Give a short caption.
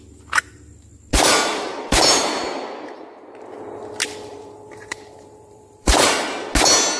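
Four 9mm pistol shots from a Glock 26.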